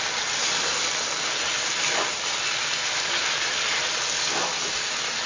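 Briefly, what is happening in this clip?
Chicken and thick masala sizzling steadily in a hot black wok while a spatula stirs it, with a couple of faint scrapes. This is the dry-roasting stage of chicken chukka, the gravy being fried down as the curry finishes.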